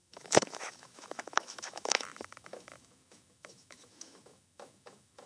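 Slider turtles splashing and thrashing at the water surface of an aquarium while snatching at food: a burst of splashes and sharp clicks with a loud knock about half a second in, thinning to scattered clicks.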